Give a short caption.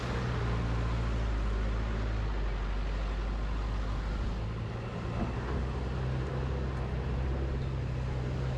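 A motor vehicle's engine running under way over a steady rushing noise.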